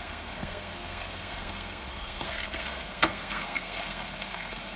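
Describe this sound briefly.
Pieces of smoked turkey tipped from a plate into a pan of thick tomato stew.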